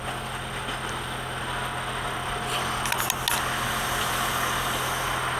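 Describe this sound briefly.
Diesel multiple unit 222M-001 shunting.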